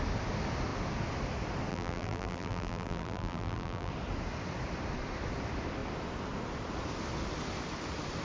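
Steady wash of ocean swell breaking against a sea-cliff rock ledge below, mixed with wind on the microphone.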